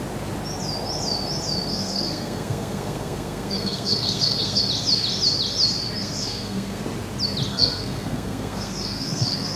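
Songbirds singing in the woods: bouts of quick, high, down-sliding chirps, four or five in a row, repeated several times and briefly overlapping in the middle, over a steady low background hum.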